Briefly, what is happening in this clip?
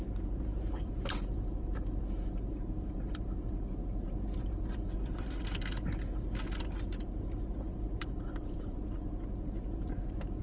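Close-up eating sounds: chewing a soft sandwich and the crinkle of its paper wrapper and a napkin, in short spells with a couple of single clicks. A steady hum from the parked car runs underneath.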